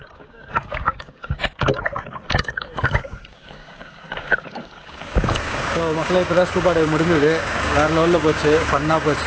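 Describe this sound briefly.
Water splashing and sloshing around an underwater action camera at the sea surface, with irregular sharp knocks and clicks.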